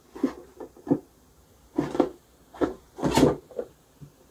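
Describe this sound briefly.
Parts of a flat-pack shoe box being handled and pushed together in assembly: an irregular run of sharp clicks and knocks.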